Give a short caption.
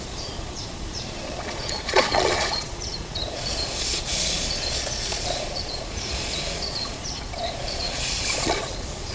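Outdoor pool-side ambience: a steady low rumble with faint small-bird chirping and a few brief clicks and rustles.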